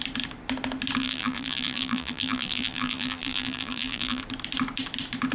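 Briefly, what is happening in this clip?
Continuous typing on a Cannonkeys Satisfaction75 mechanical keyboard with lubed and filmed JWK Giants switches in an FR4 plate, burger-mounted, under GMK keycaps. A dense stream of keystrokes, broken by a few short pauses.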